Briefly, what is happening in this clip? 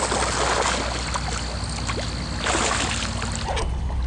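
A hooked bowfin splashing and sloshing at the surface as it is reeled in close to the bank.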